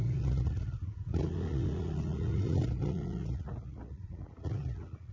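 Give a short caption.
Adventure motorcycle engine running at idle, with several short rev blips that rise and fall in pitch as the rider works the bike through thick brush. The bike is stuck on a trail too narrow to turn around on.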